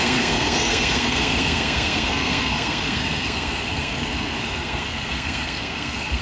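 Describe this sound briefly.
The last cars of a Norfolk Southern double-stack intermodal freight train rolling away, the rumble of its wheels steadily fading.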